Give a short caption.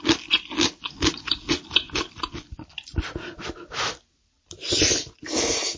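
Close-up eating sounds: rapid wet chewing with frequent crunches, as of fried cream shrimp and kimchi.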